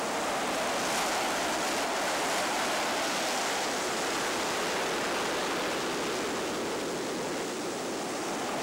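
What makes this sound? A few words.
surf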